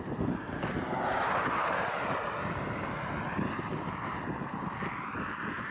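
A droning, motor-like sound that swells about half a second in and wavers up and down in pitch. Under it are irregular thuds of running footsteps.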